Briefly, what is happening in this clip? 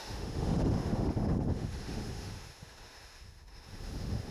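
Wind rushing over the camera's microphone and skis hissing and scraping over hard-packed snow during a downhill ski run.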